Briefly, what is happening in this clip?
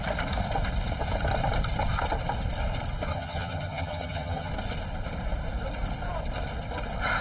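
A horse walking with its hooves clip-clopping, as it is led with a cart, over a steady background bed.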